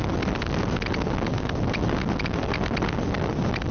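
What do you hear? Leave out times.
Steady wind rush buffeting the microphone of a camera on a moving motorcycle, with the motorcycle's engine and tyre noise running underneath.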